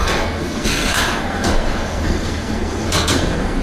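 Antweight combat robots in the arena: a steady hiss of background noise with a few brief knocks and scrapes, about a second in and again a little after three seconds.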